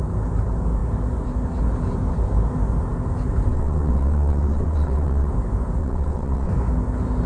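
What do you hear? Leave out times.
Steady low road and engine rumble of a car driving along, heard from inside the cabin.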